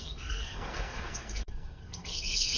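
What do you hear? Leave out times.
Birds chirping.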